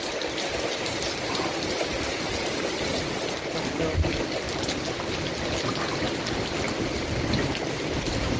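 Steady rain falling, a constant hiss with a fine patter of drops. A brief low thump about four seconds in.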